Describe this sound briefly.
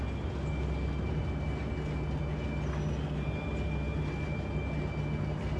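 Bucket-wheel excavator and its conveyor running: a steady low rumble and hum with a thin high whine over it.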